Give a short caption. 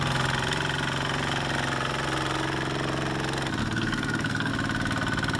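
Single-cylinder Kubota diesel engines of two-wheel walking tractors running under load, hauling loaded trailers through mud.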